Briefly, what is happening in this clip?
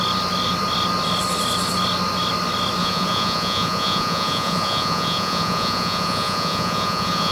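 Insects trilling in a fast, even pulsing rhythm over a constant low hum.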